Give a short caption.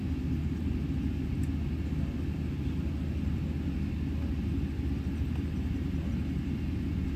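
Inside the cabin of a Boeing 777-300ER taxiing after landing: a steady low rumble and hum from the twin GE90 engines at idle and the wheels rolling over the taxiway.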